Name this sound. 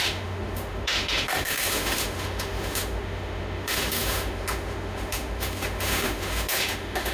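metal clips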